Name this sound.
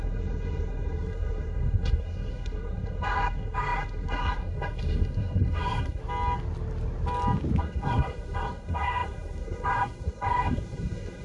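car horn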